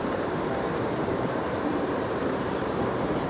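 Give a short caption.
A fast mountain river rushing steadily, its current running high with the water just starting to recede after a rise.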